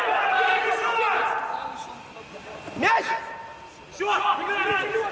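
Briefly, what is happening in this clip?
Men's voices calling out during a small-sided football game.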